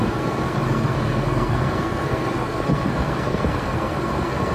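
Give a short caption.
Diesel engines of two farm tractors idling steadily, with a thin steady whine over the engine noise.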